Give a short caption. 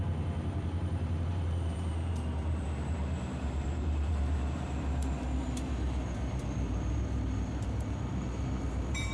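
Diesel freight locomotive working with a loud, deep engine rumble as it approaches.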